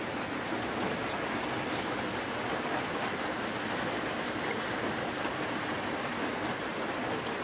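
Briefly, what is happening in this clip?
Heavy typhoon rain pouring steadily onto a flooded rice paddy and its standing water.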